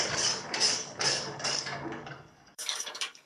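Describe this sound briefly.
Bolts being worked loose from the front stop switch of a Robland X-31 combination machine with a hand tool.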